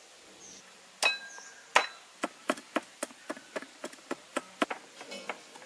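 Broad-bladed kitchen knife chopping garlic cloves on a round wooden chopping block: two sharp knocks with a brief metallic ring, then a quick, steady run of chops, about four a second.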